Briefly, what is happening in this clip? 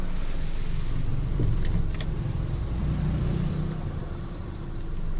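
Car engine and road rumble heard from inside the cabin of a car driving in traffic.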